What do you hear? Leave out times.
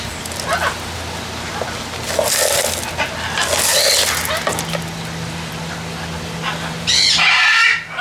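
Catalina hybrid macaw rummaging with its beak in a plastic seed feeder, seeds and shells rattling in several short bursts.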